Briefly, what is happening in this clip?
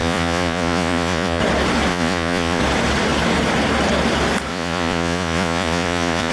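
A small harbour oil tanker's diesel engine runs with a low, even pulsing beat as the vessel moves close by, over a steady wash of wind and water noise.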